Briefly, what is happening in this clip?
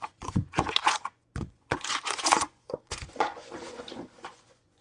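Wrapping on a hobby box of 2021 Extended hockey cards being torn open and crinkled by hand.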